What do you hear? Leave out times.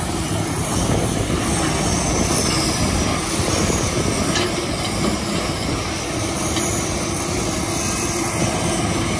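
Large crawler hydraulic excavators running their diesel engines while digging and loading, a continuous heavy machine sound.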